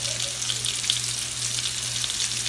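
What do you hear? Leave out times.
Breaded shrimp frying in hot oil in a cast-iron skillet: a crackling sizzle that grows steadily louder as more shrimp go into the oil.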